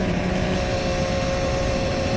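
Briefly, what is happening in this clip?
Triumph Street Triple RS's 765 cc three-cylinder engine through an Arrow exhaust, heard from the rider's seat on the move.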